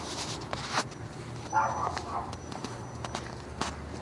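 Footsteps and scattered taps on a hard concrete floor, with a short, louder noise about two seconds in.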